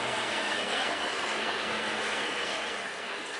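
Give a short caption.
Rubber-tyred Namboku Line 5000-series subway car slowing into a station, heard inside the car.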